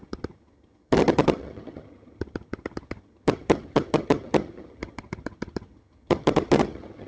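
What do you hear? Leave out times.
Lesli Tsunami of Gold 144-shot, 25 mm compound firework cake firing volley after volley: quick clusters of sharp shots with short pauses between them.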